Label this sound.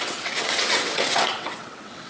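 paper bag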